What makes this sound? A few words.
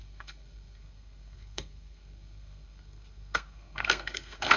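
pepper mill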